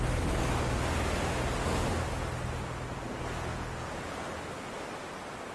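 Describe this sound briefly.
Sea water rushing and washing in a steady surf-like noise, fading out gradually.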